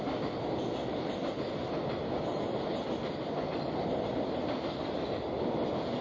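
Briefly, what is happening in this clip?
Long container freight train running through at speed: a steady rumble of wagons on the rails, with the wheels clattering over rail joints.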